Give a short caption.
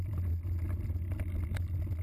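Steady low rumble and rattle of a mountain bike riding over a rough dirt trail, heard through a saddle-mounted GoPro's waterproof housing.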